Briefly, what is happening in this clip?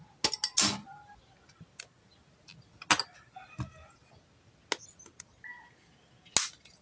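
Hard plastic model-kit parts clicking and clacking as they are handled, pressed together and set down on a tabletop: irregular sharp clicks, with a few longer, noisier rustles.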